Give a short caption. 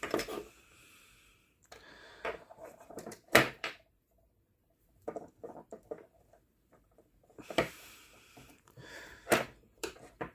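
Plastic and metal parts of an airsoft electric gun's gearbox clicking and knocking as the cylinder and piston assembly is handled and seated back into the metal gearbox shell. Irregular clicks and taps.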